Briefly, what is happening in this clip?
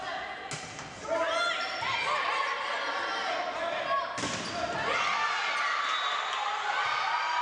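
A volleyball rally in a school gym: a volleyball being struck and hitting the floor again and again, echoing in the hall, among players and spectators calling out and talking.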